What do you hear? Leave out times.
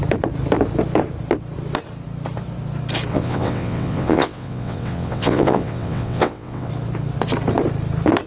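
Ice hockey shots.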